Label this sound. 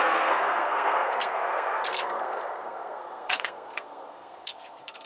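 rifle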